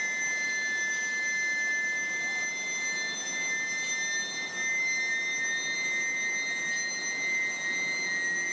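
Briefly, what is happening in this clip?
Induction billet heater running, its coils giving a loud, steady high-pitched whine made of two close pitches that slowly drift apart and back together, with fainter higher whines above, over a constant hiss of plant noise.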